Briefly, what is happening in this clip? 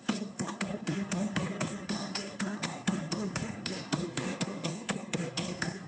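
Thick freezer frost being handled and scraped.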